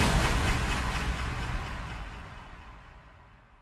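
The end of a hip-hop track fading out: its last sound dies away steadily over about three seconds.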